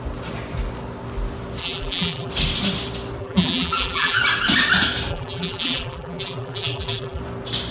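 Shih Tzu's claws clicking and scrabbling on a hardwood floor as it hops and shifts on its hind legs, begging for a toy. A few scattered clicks come first, then a busy run of them about three and a half to five seconds in.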